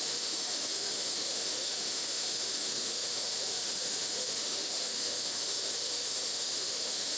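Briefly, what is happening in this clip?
Pressure washer running steadily, its jet of water spraying against a metal gas grill: a loud even hiss of spray over a faint steady motor whine.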